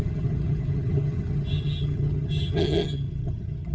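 Vehicle horns honking twice over a steady low rumble of road and wind noise: a short high honk just under two seconds in, then a fuller, louder honk about a second later.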